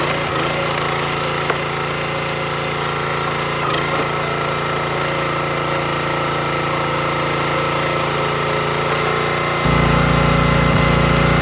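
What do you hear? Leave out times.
Small gas engine of a Black Diamond hydraulic log splitter running steadily.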